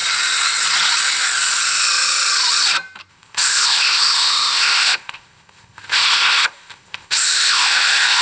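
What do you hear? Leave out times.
Handheld circular saw cutting through a wooden board.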